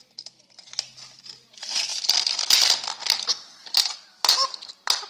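A small plastic toy car and its plastic loop track being handled by hand: rustling and scraping, then several sharp plastic clicks in the second half.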